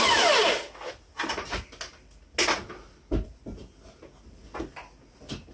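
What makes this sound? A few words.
electric drill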